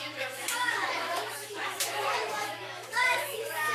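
Many children talking at once in a classroom, a babble of overlapping voices, with a couple of sharp hand slaps about a second and two seconds in.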